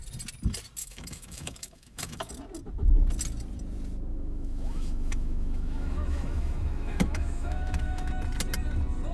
Soundscapes > Indoors
Interior POV of automatic diesel saloon car, 2011, quiet engine. Driver unlocks the car, enters the vehicle, starts the car and drives around town (Aylesbury) with pot holes, speed humps, stops at traffic lights etcetera before stopping and turning off the engine. Driver then exits the vehicle and locks the car.